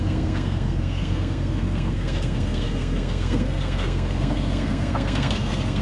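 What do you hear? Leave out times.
Thaco Forland light truck's diesel engine running hard and steadily as the truck pulls up a steep rocky track, with scattered rattles and knocks from the truck body and stones under the tyres.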